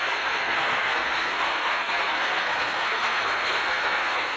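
Canned applause: a crowd clapping steadily and densely.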